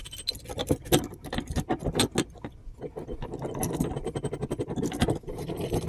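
Three-jaw gear puller being handled and fitted into place: its loose hinged steel jaws clink and rattle against each other and knock on the board in a run of irregular light clicks.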